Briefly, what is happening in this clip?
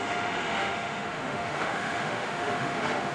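John Deere 6155R tractor working under load, pulling a Massey Ferguson 2240 large square baler that is baling hay: a steady mechanical drone with faint clicks.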